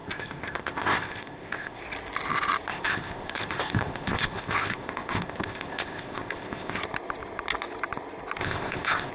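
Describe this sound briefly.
Crabs' legs and shells clicking and scraping against an underwater camera housing and the wire mesh of a crab trap, heard underwater.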